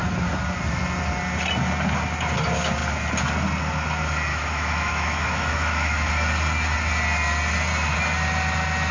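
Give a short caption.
Diesel engine of a Daewoo 130W-V wheeled excavator running steadily while it digs soil.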